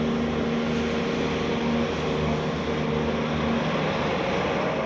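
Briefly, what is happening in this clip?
Caterpillar hydraulic excavator's diesel engine running steadily under work, a held hum that fades in and out.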